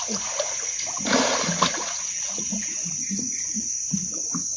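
Water splashing and sloshing as a hooked tapah catfish thrashes at the surface beside the boat while being hauled in on a hand line, with the biggest splash about a second in. A steady chirring of insects runs underneath.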